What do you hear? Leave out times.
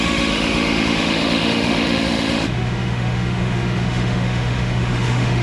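A chainsaw drops off throttle, its pitch falling, and keeps running.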